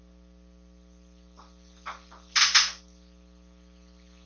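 Eating sounds as a forkful of spaghetti goes into the mouth: a small click, then a short wet mouth sound about two and a half seconds in, over a faint steady electrical hum.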